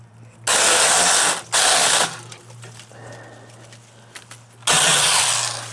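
Alloyman 6-inch cordless battery mini chainsaw running in three short bursts as it cuts through small tree limbs: two close together about half a second in, and a longer one near the end.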